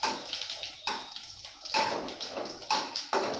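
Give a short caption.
Whole spices (bay leaf, cinnamon, dried red chillies, cumin) crackling and spluttering in hot oil in an aluminium kadai while a metal spatula stirs and scrapes them.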